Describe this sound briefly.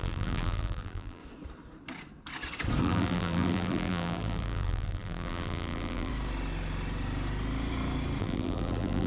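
Pulse 180 motorcycle's single-cylinder engine being started: a few small clicks.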